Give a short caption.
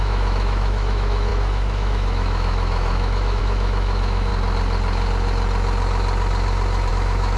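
Log truck's diesel engine running steadily, powering the hydraulic knuckleboom loader mounted on the truck as it loads logs. The engine note shifts briefly a few times as the loader works.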